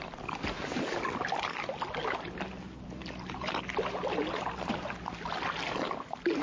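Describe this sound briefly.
Water splashing and sloshing close beside an inflatable float tube, in uneven splashes.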